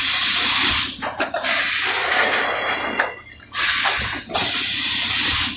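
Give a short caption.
Automatic 4-cavity PET bottle blowing machine running its cycle.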